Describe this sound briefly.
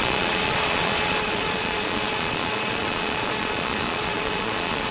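Electric motor and propeller of a Skywalker FPV plane whining at steady cruise throttle, one even pitch throughout, under a loud steady hiss.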